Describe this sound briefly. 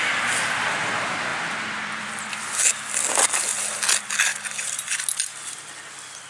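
Hand digging in dirt and pine straw: scattered scrapes and clicks of a digging tool working soil and roots in a hole.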